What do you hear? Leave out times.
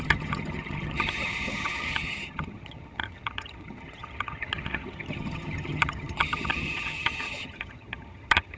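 A scuba diver breathing through a regulator underwater.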